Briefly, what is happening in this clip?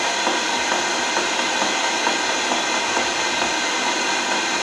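Spirit box sweeping through radio frequencies, giving out a steady hiss of static.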